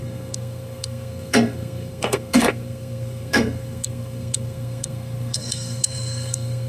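Mechanical alarm clock ticking quietly, about two ticks a second, with a few louder knocks and rustles in the first half.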